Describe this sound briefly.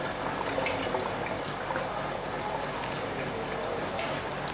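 Chicken korma simmering in a large non-stick pot while yogurt is poured in from a bowl.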